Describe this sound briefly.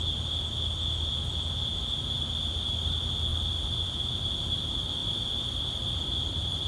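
Chorus of night insects trilling steadily at one high pitch, with a low steady hum underneath.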